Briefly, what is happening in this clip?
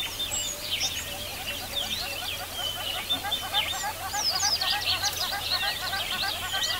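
Several birds chirping and twittering.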